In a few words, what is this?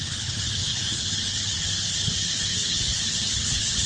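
insects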